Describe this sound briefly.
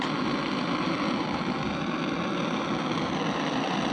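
Gas burner torch: a few sharp clicks.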